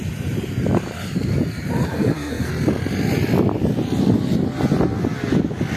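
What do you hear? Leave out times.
Wind buffeting the microphone, a steady rough rumble with crackle.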